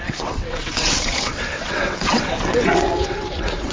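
Scuffling and sharp knocks of a mountain bike being handled on a dirt trail as the rider untangles it from a tree after getting stuck. Breaths and a brief held voice sound come about three seconds in.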